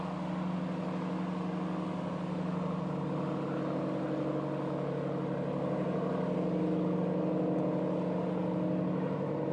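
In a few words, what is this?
boat engine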